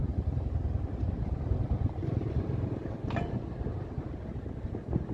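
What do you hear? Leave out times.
Continuous rumble of a moving vehicle heard from on board along a rough dirt road: engine and road noise that rises and falls unevenly.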